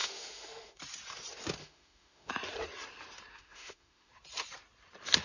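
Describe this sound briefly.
Thick paper pages of a handmade junk journal rustling and flapping as they are handled and riffled through, with a few brief taps.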